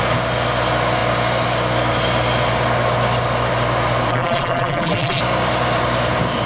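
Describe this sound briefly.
Case IH 2388 Axial-Flow combine harvester at work cutting and threshing canola: a steady, loud diesel drone mixed with the machine's running noise, holding one even pitch throughout.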